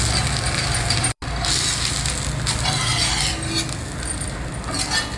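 Dosa batter sizzling on a hot cast iron tawa while a steel spatula scrapes and clicks under the dosa's edges to loosen it from the pan. The sound cuts out to silence for a moment about a second in.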